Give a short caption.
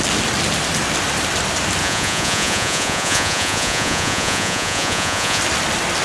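Steady rain falling on the wet ground.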